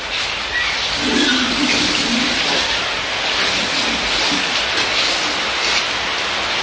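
Steady hiss of heavy rain, with a brief low voice-like sound about one and a half seconds in.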